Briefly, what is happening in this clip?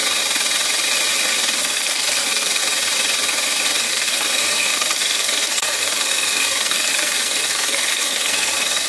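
CNC milling machine's end mill cutting a clear plastic block in a finishing pass that cleans up the rough cut: a steady machining noise with several held tones from the spinning spindle.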